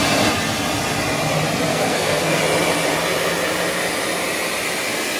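Pressurised steam jetting from the open outlet valve of an electric steam boiler: a loud, steady hiss.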